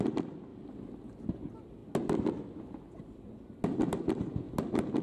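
Aerial firework shells bursting in the sky: three volleys of sharp bangs and crackles, at the start, about one and a half seconds in, and from about three and a half seconds in.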